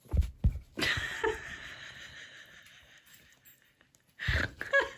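Pomeranian handling a chew treat on a fabric sofa: a couple of soft thumps, then a scuffing rustle about a second in that fades away. Two short high-pitched vocal sounds come near the end.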